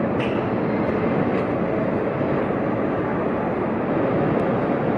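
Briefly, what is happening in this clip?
Steady outdoor city background noise.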